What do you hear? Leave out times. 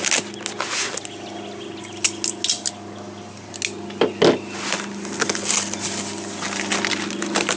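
Balisong knife slitting the packing tape on a cardboard shipping box: scraping, crinkling and sharp clicks of tape and cardboard.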